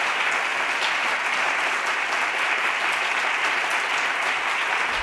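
Conference audience applauding steadily, sustained clapping at the end of a keynote talk.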